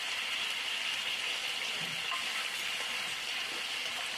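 Stir-fried vegetables sizzling steadily in a wok of hot olive oil and sweet chili sauce, still cooking on the pan's own heat with the flame off.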